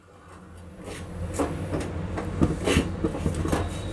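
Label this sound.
roti handling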